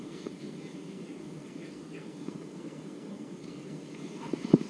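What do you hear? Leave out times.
Scattered light clicks and knocks from a baitcasting rod and reel being handled and cranked during a lure retrieve, over steady open-air background noise.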